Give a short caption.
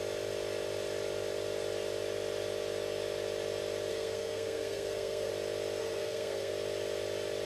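Air compressor running steadily, a constant loud machine drone with a strong hum.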